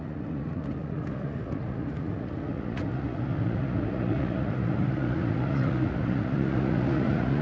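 A low engine drone, steady in pitch, growing gradually louder.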